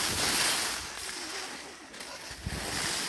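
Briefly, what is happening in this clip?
Wind rushing over a smartphone microphone carried in a body pouch on a skier going downhill, rising and falling in swells, with sharp crackles and the scrape of skis on packed snow.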